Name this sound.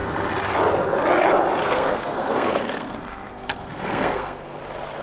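skateboard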